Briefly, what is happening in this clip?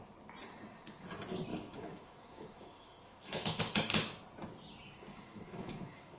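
A hose clamp being fitted onto a sprayer hose connection: light clicking and handling noise.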